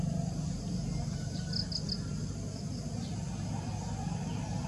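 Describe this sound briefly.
Outdoor ambience: a steady low rumble under a thin, constant insect drone.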